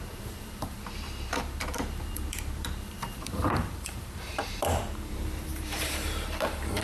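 Scattered metallic clicks and clinks of an Allen key working the blade holder on an aluminium wire-stripper block as the sheath-cutting blade is moved aside, the sharpest clack about four and a half seconds in, over a low steady hum.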